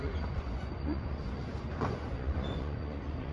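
Steady low rumble of wind on the microphone at a high open-air lookout, with one sharp click about two seconds in.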